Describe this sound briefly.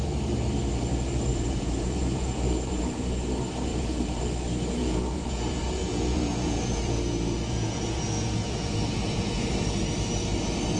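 Seaplane's propeller engines heard from inside the cabin.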